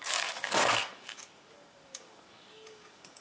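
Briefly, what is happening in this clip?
Hand-handling of tools and loose hardware at a chainsaw.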